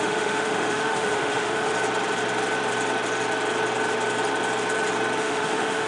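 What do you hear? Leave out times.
Film projector running: a steady mechanical whir with a constant high hum, unchanging throughout.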